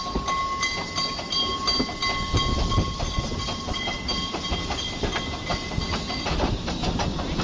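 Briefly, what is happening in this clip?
Saxon IV K narrow-gauge steam locomotive running, heard from its cab: a steady clatter of the running gear and rails with steam noise.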